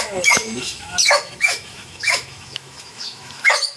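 A dog barking in a string of short, sharp, high barks, about seven in all, with a pause of about a second before the last two.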